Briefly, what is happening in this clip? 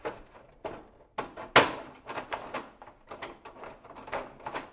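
Thin perforated metal strip being fed around a SkiErg's plastic flywheel cover and worked under its loose fasteners: irregular scraping, rattling and clicking of metal against plastic.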